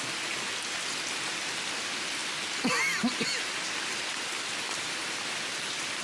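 Steady rain falling. A brief call that rises and falls in pitch sounds about two and a half seconds in.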